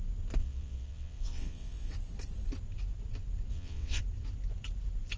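A person chewing a mouthful of lettuce salad, with scattered crisp clicks and crunches, over a low steady hum.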